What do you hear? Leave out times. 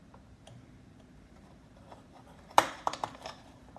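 Metal clicks and clinks from a rotisserie spit being taken apart: its holding forks loosened and slid along the steel rod, knocking against the rod and a metal drip pan.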